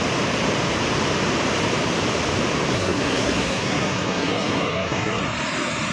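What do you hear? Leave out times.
The Marsyangdi River rushing over rocks.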